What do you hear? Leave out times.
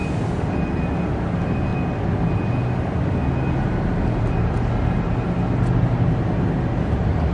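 Steady low rumble and hiss of background noise.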